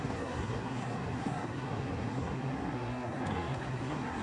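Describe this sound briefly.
Hyundai crawler excavator's diesel engine running steadily under digging load, with the bucket scraping earth and stones on the slope.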